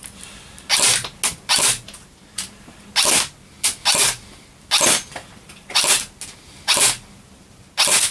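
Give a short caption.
Cyma CM030 electric Glock 18 airsoft pistol firing, shot after shot with uneven gaps.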